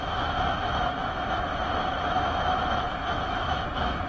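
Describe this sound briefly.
Airflow rushing over the microphone of a camera carried on a mini-wing paraglider in flight.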